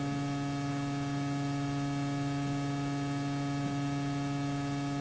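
A faint, steady low hum with a stack of even overtones, starting suddenly just before and cutting off near the end.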